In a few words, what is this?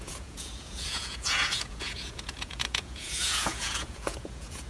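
book pages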